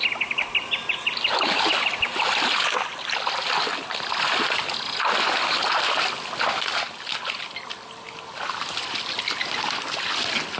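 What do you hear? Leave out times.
Water splashing and sloshing, with scattered knocks.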